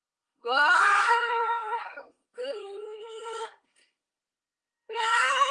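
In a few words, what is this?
woman's voice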